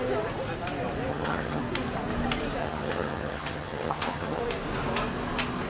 Xuchang St., Zhongzheng Dist. - Followed a blind
In the corner of the street, Followed a blind, The visually impaired person is practicing walking on city streets, Zoom H6 Ms + SENNHEISER ME67